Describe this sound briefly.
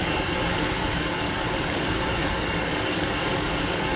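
Fouga Magister's twin Turbomeca Marboré turbojets running steadily in flight, heard inside the cockpit: an even rush of jet noise with a thin, high, steady whine over it.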